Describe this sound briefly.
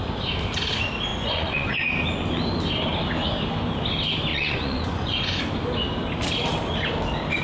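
Doves fluttering their wings as they jostle over seed, while small birds chirp in short high notes throughout.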